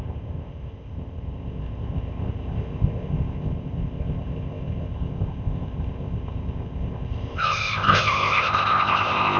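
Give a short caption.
V8 muscle car engines running and revving.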